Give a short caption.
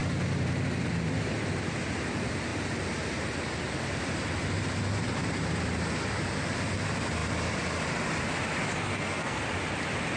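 Steady rushing noise of rain and running floodwater, with a vehicle driving through the flooded road.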